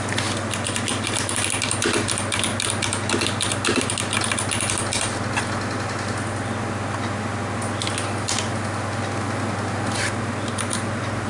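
Typing on a computer keyboard: a fast run of keystrokes for about five seconds, then a few scattered keystrokes, over a steady low hum.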